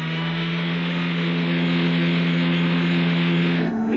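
Light propeller airplane in flight: a steady engine-and-propeller drone at an even pitch, slowly growing louder as the plane approaches, then cutting off abruptly just before the end.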